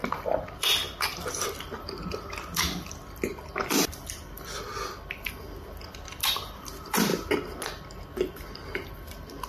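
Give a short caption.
A person chewing mouthfuls of pounded yam fufu with peanut butter soup.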